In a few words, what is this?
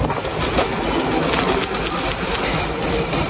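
vehicle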